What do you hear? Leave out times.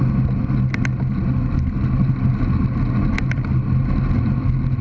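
Steady wind rush and tyre rumble from riding a bicycle fast along a tarmac lane, with a few sharp knocks from bumps in the road.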